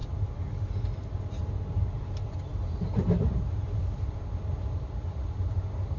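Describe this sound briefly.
Steady low rumble of a moving Indian Railways passenger train, heard from inside the carriage, with a few faint clicks.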